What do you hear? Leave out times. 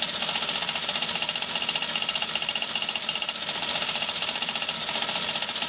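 Teletype Model 37 ASR teleprinter printing incoming text at 150 baud: a fast, continuous mechanical clatter from the print mechanism over the hum of the running machine.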